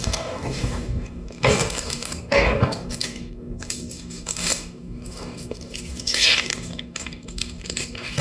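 Foil Pokémon booster pack wrappers being torn open and crinkled by hand, in several short rustling bursts.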